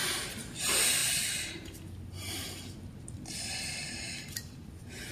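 Raw chicken breast being rinsed with gloved hands over a stainless steel sink: about five short hissing splashes of water, the loudest about half a second in.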